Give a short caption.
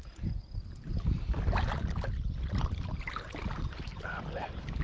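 Water splashing irregularly as a large hooked catfish thrashes in the shallows while a wading angler reaches in to grab it by hand, over wind rumbling on the microphone.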